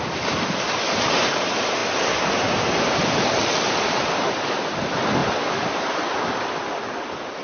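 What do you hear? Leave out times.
Sea waves and wind.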